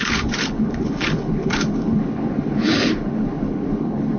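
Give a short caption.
A 3x3 speedcube being turned by hand: bursts of rapid plastic clicks as the layers are turned, with short pauses between the bursts while the solver recalls the memorised sequence blindfolded.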